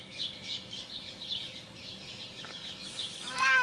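Birds chirping steadily in the trees. Near the end comes a single loud, high-pitched cry that rises and then falls.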